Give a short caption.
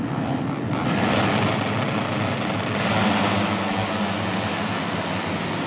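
Moto3 racing motorcycles' 250 cc single-cylinder four-stroke engines running, a steady dense drone.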